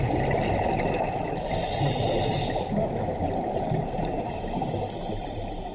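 Underwater sound of scuba breathing: regulator exhaust bubbles gurgling and rushing in the water, slowly fading near the end.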